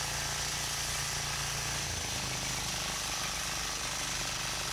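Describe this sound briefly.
Motocultor (walk-behind rotary tiller) engine running steadily with a rattling drone while its tines mill the soil.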